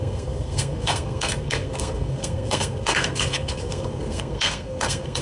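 Tarot cards being shuffled and handled, making an irregular string of soft clicks and snaps, with one sharper snap a little past the middle.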